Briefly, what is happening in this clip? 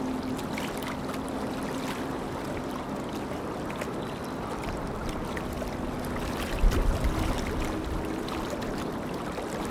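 Boat engines running with a steady low hum over the wash of water from their wakes. Two brief low rumbles break in.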